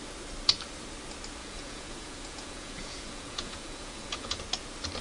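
Computer keyboard and mouse clicking: one sharp click about half a second in, then a few scattered clicks, then quick runs of keystrokes in the last second and a half.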